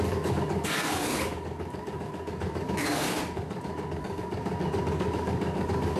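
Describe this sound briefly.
CNY E900 computerised embroidery machine stitching a test design, its needle running in a fast, steady rhythm.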